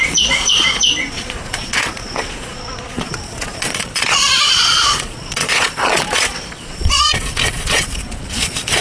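Scales being scraped off a silver pomfret (rupchanda) against the iron blade of a boti: a run of short, rasping scrapes. An animal calls twice in the background, around the middle and again a couple of seconds later.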